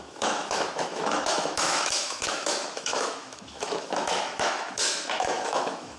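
Toy model car creaking and clicking under the weight of a foot pressing on its roof and body: a rapid, irregular string of sharp clicks and small cracks that thins out near the end.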